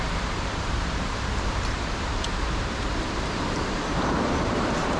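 Steady low outdoor background rumble, with a few faint ticks and a slight swell about four seconds in.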